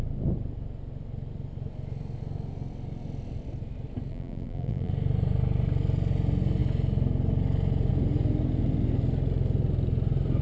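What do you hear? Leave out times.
Kia Cerato Koup's stock exhaust at the tailpipe.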